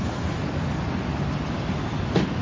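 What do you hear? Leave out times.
Distant Airbus A321neo airliner with CFM LEAP-1A engines flying over.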